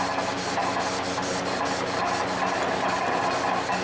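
Sandpaper on a sanding block rubbed by hand along a wet, hardened pattern-welded steel knife blade. It moves in quick, short back-and-forth strokes that make a steady scratchy scrubbing.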